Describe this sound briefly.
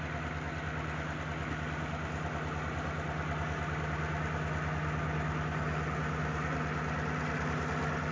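Norfolk Southern diesel road-switcher locomotive running steadily as it moves a cut of autorack cars past, growing louder as it nears.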